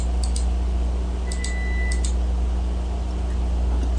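Steady low electrical hum on the recording with a few faint clicks in small pairs during the first half, typical of a computer mouse being clicked. A short, faint high tone sounds about halfway through.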